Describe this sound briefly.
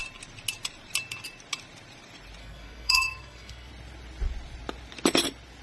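Clinks and taps of a utensil against a glass mixing bowl as ingredients are mixed in it.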